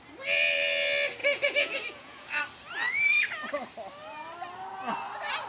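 Young children shrieking and squealing while riding down a slope on a man's back, on a sliding piece of cardboard: one long high cry about half a second in, then a sharp rising squeal about halfway through, followed by excited gliding voices.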